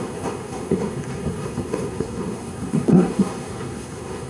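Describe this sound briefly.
Irregular small clicks and scrapes of a hand screwdriver driving screws through a circuit card into the heat sinks of a xenon bulb assembly, with a few sharper knocks among them.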